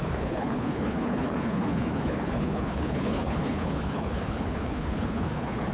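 Strong storm wind gusting through palm trees and shrubs and buffeting the microphone: a steady, low, dense rush that eases slightly near the end. The wind is from a near-hurricane-force gale.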